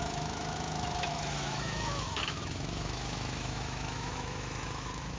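Small petrol engines of rental go-karts running on a track, one kart passing close by near the start.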